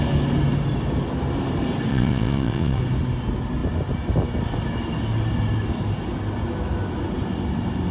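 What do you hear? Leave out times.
Avanti West Coast Class 390 Pendolino electric train running slowly into the platform, wheels and brakes squealing as it slows, the noise gradually dying away.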